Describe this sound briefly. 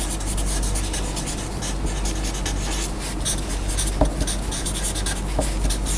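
Felt-tip permanent marker writing on paper: irregular soft scratching strokes with small taps as the tip lifts and lands, over a faint steady low hum.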